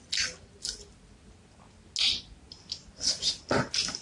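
Close-miked mouth sounds of chewing crispy-skinned rotisserie chicken: several short wet smacks and clicks, spread out with quiet gaps between them and coming a little closer together near the end.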